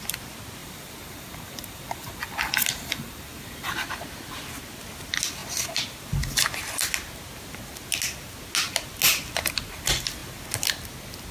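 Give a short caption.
Cardboard gift box and its packaging handled with cloth-gloved hands.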